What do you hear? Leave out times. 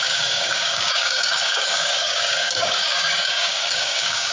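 Meat pieces sizzling as they fry in an aluminium pressure cooker, a steady hiss, while a metal spoon stirs them and now and then knocks or scrapes against the pot.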